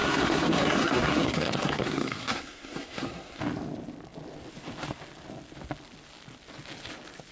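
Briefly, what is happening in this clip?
Large porous sponges squeezed and kneaded by hand in a basin of foamy laundry-detergent water: wet squelching with crackling foam and dripping, splashing water, coming in irregular squeezes.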